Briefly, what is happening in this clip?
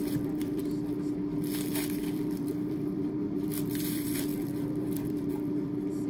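Kitchen knife chopping green onions on a wooden cutting board.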